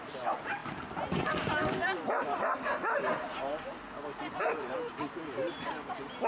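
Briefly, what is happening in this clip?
A dog barking and yipping in short barks, in several runs of a few barks each, with a person's voice calling alongside.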